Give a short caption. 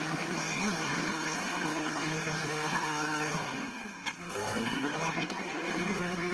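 Diesel engine of a Caterpillar crawler bulldozer running hard.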